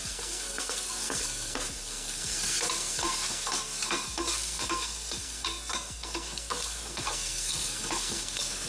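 Chopped onion tipped into hot oil in a stainless steel pan sizzles at once and keeps frying with a steady hiss. A metal utensil stirring it scrapes and clinks against the pan again and again.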